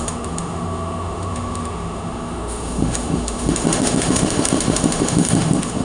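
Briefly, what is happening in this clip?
Sewing machine stitching free-motion embroidery in three bursts of rapid, even needle strokes, with short pauses between them and a low steady hum underneath.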